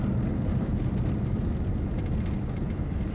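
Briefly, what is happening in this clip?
Car driving on a city road, heard from inside the cabin: steady engine and road rumble.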